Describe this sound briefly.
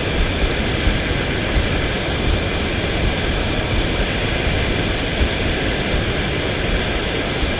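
Steady rushing of a shallow river running over rocks and riffles.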